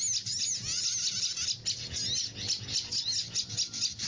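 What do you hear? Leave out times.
A mixed bird-lure recording: sooty-headed bulbuls calling in agitated alarm together with sunbird and prinia chirps, a dense, loud chatter of rapid high notes with no break.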